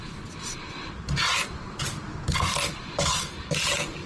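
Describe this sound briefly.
Wooden spoon stirring and scraping whole dry spices (seeds, cardamom pods, cinnamon quill) around a dry nonstick frying pan as they dry-roast.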